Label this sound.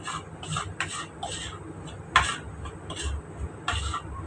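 spoon on plate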